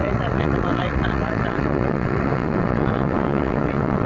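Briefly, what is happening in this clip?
Heavy wind buffeting on a phone microphone while travelling along a road, a continuous dense rumble mixed with vehicle noise.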